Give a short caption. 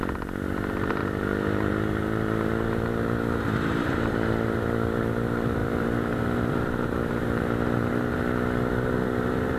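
Motorcycle engine running under way, heard from the bike being ridden. Its note climbs slowly and drops back several times as the rider eases off or shifts, over a steady rumble of wind and road noise.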